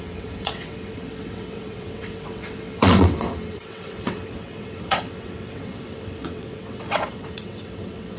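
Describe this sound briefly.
Metal cutlery clinking, knocking and scraping on a ceramic plate as food is served and a knife and fork cut through meatballs; scattered sharp clicks.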